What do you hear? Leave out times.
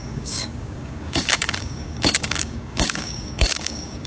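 A claw hammer striking a cracked Samsung Galaxy S3 lying on concrete.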